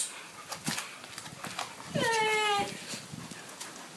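A pit bull giving one drawn-out, slightly falling whine about two seconds in, with a few faint clicks around it.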